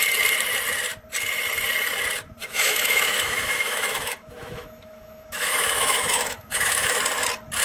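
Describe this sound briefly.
Turning gouge cutting a spinning wooden spindle on a lathe.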